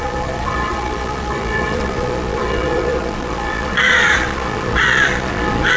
church bells while car door closes, traffic is passing by, a raven flying and chirping in a nearby tree
soundmap nrw: social ambiences/ listen to the people in & outdoor topographic field recordings